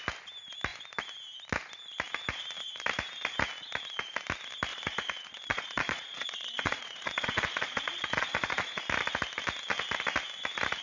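Consumer firework cake firing shot after shot: rapid, irregular pops and crackles, growing denser from about halfway through, over a high warbling whistle.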